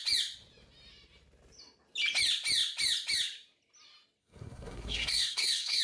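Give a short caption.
A flock of caged budgerigars chirping and chattering in bouts of rapid high chirps, with short pauses and scattered single chirps between the bouts.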